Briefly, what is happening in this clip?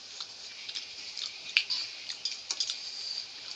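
Wet clicks and smacks of people eating rice and fish curry with their hands from steel plates: fingers squishing rice, chewing and lip smacks.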